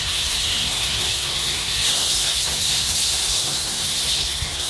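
Butter sizzling steadily on a cast iron griddle heated to about 450°F, with bread slices lying in the melted butter.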